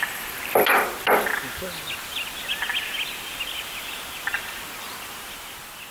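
Male musk duck display: two loud, sharp knocks about half a second apart, about a second in, with a faint high thin whistle over them. Faint high ticks follow in the background.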